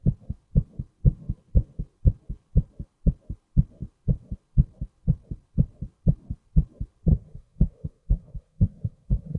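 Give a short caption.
A man's heartbeat, recorded close up: a steady, even train of low, dull beats.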